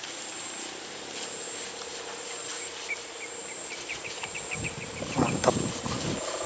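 A kite's sendaren (bow hummer) droning steadily in the wind with a low, even hum, over a high insect whine. A few louder low rumbles come about four and a half seconds in.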